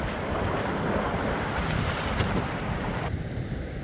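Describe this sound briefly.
Wind buffeting the microphone over the steady rush of a fast-flowing stream.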